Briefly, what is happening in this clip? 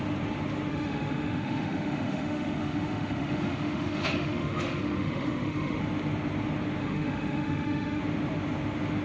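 WAG-7 electric locomotive giving a steady low machinery hum over a noisy background.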